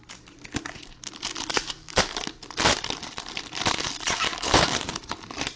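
Foil wrapper of a 2020 Donruss Optic trading-card pack being torn open and crinkled: a dense run of sharp crackling that starts about half a second in and is loudest near the middle and again near the end.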